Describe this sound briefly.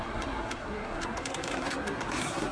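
Airbus A350-900's Rolls-Royce Trent XWB turbofan engines running at low taxi thrust as the airliner turns on the runway: a steady rushing noise with a steady hum through it.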